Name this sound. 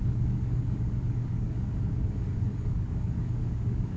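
motor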